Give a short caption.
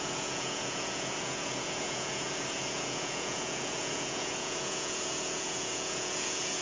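Glassworker's bench gas torch running: a steady rushing hiss with a low hum beneath it.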